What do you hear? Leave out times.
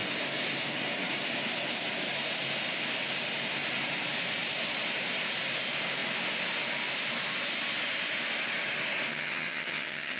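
Airbus A380 taxiing, its four Engine Alliance GP7200 turbofans running at taxi power.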